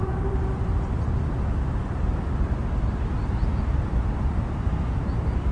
berlin: mergenthalerring - A100 - bauabschnitt 16 / federal motorway 100 - construction section 16: abandonned allotment
abandonned allotment (destroyed in february 2014)
sizzling noise of a reed screen fence, someone using an angle grinder, different birds, 2 local trains passing by and the distant drone of traffic
the motorway will pass the east side of this territory
the federal motorway 100 connects now the districts berlin mitte, charlottenburg-wilmersdorf, tempelhof-schöneberg and neukölln. the new section 16 shall link interchange neukölln with treptow and later with friedrichshain (section 17). the widening began in 2013 (originally planned for 2011) and shall be finished in 2017.
january 2014
9 January 2014, ~12:00